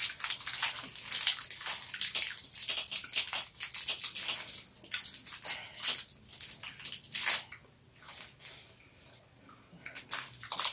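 Wrapper of a small individually wrapped candy crinkling and crackling as it is worked open by hand, stopping about seven and a half seconds in.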